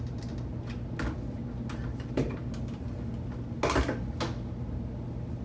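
A hair crimping iron's plates clicking as it is clamped and released on sections of hair: about five scattered clicks, the loudest about three and a half seconds in, over a steady low hum.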